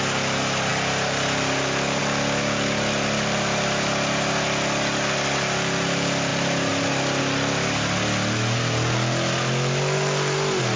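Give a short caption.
Lifted Chevrolet pickup's engine held at high revs as its mud tyres churn through a water-filled mud bog, mud and water spraying.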